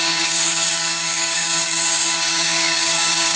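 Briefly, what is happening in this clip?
CNC plasma cutter cutting steel plate: a steady hiss over a constant hum, with a faint whine gliding up and down as the torch traces the curved spoke shapes.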